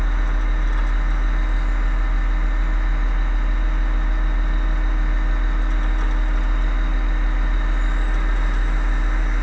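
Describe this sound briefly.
Heavy-equipment diesel engine running steadily with a deep, even hum.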